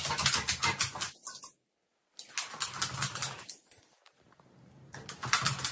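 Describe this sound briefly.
A Rottweiler's claws clicking on a wooden floor as it walks, in short runs of quick clicks broken by pauses.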